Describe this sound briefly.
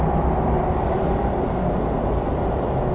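Petrol nozzle filling a KTM 390 Adventure motorcycle's fuel tank.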